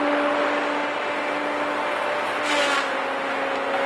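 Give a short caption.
Cat 521 track feller buncher working with its HF201 felling head.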